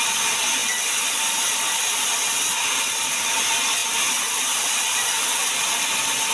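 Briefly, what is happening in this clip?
Large sawmill band saw ripping logs lengthwise, a steady loud high hiss of the blade cutting through the wood.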